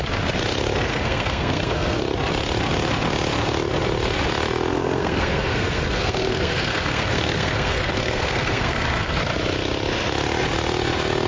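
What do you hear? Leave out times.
Tillotson 212 stage-two single-cylinder mini bike engine running loud under way through an aftermarket header pipe.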